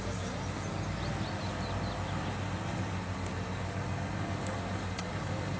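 Remote-controlled tracked flail mower running as it cuts grass: a steady low engine drone with a higher hum above it that wavers slightly in pitch.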